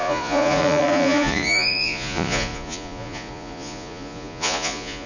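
Plastic binding-post caps on an amplifier's speaker terminals being twisted down onto speaker wire: a held squeak about a second in that then rises in pitch, followed by a few light clicks near the end.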